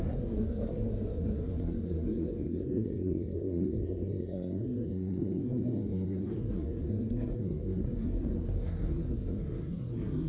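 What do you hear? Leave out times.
KTM Duke 250 motorcycle's single-cylinder engine running under way in traffic.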